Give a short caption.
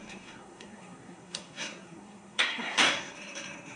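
Metal clinks from handling the parts of a DR-Z400 motorcycle front fork (spring, fork tube and damper rod): a few faint ticks.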